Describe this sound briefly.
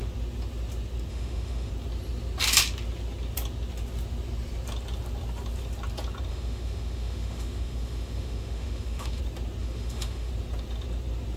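Steady low hum throughout, with scattered small clicks and taps of wiring harnesses and plastic connectors being handled and seated inside an opened LCD projector.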